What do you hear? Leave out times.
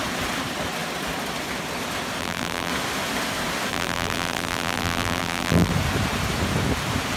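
Typhoon rain and wind.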